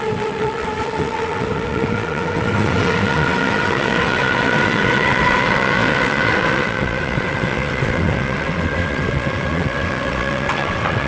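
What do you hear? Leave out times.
Berlin S-Bahn class 485 electric train pulling away, its traction motors whining and rising steadily in pitch as it gathers speed, over rumbling wheel and rail noise.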